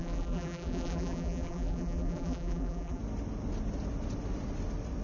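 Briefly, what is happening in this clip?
Steady engine and road noise of a moving car heard from inside the cabin, mostly a low rumble.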